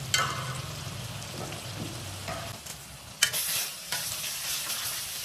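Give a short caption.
Shredded chicken and vegetables sizzling in oil in a karahi while being stirred and tossed with a steel spoon.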